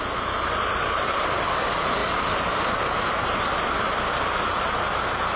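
Steady rushing noise of ocean surf, swelling a little about half a second in and then holding.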